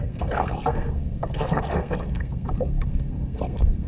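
Irregular knocks and scuffs in the hull of a small outrigger banka as a freshly landed dogtooth tuna struggles and is handled, over a steady rumble of water and wind.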